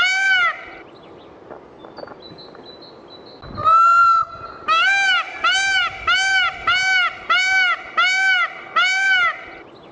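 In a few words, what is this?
peacock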